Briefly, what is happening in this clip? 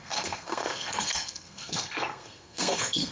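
Footsteps crunching and scraping over rubble and broken debris on a floor.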